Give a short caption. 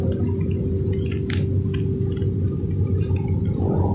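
Steady low mechanical hum of an indoor appliance with a faint constant tone, and a couple of light clicks.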